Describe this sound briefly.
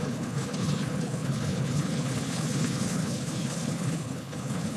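Chicken wings sizzling on the grate of a Pit Boss pellet grill running on high heat, over a steady hum from the grill, with a few light clicks of metal tongs turning the wings.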